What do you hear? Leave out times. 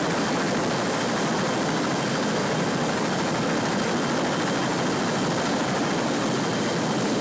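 Heavy-lift CH-53-type helicopter running on a ship's flight deck: a constant rush of turbine engine and rotor noise with a steady high whine throughout.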